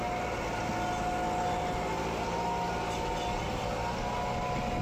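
Kubota tractor's diesel engine running hard under a heavy towing load, a steady loud rumble. Steady high whining tones sit over it, one slowly rising in pitch.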